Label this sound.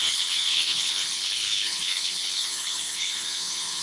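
rotary tool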